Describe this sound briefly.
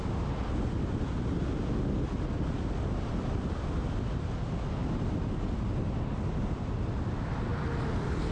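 Steady wind noise on the microphone with low road rumble from a car driving along a mountain road.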